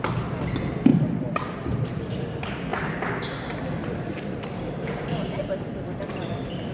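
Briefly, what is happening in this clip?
Badminton rackets striking shuttlecocks: scattered sharp pops.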